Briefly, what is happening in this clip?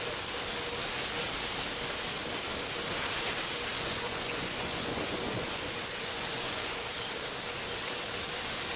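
Beef slices and garlic sizzling steadily in a hot oiled grill pan, with a faint steady tone underneath.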